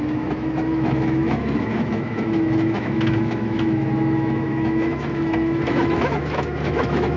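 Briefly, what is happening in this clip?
Tractor engine running steadily as it drives through the field, heard from inside the cab, with a held whine over the drone.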